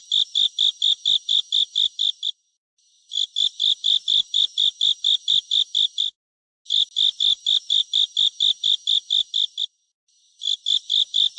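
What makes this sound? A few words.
insect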